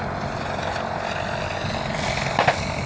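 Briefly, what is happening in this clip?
The large gasoline engine and propeller of a 50% scale clipped-wing Piper Cub RC plane droning in flight.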